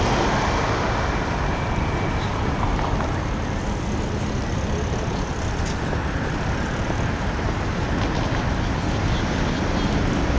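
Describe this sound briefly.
Steady road-traffic noise from passing cars and trucks, a continuous low rumble.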